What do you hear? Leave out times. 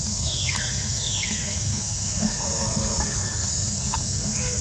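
Steady high-pitched drone of insects in the trees.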